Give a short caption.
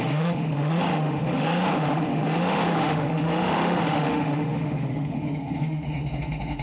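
1968 Pontiac Firebird's freshly built 400 V8, with a lopey cam and Doug's headers, heard at the exhaust from beneath the car.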